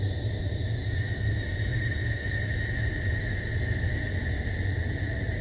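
Steady droning hum: a high whine over a low hum and hiss, unbroken throughout.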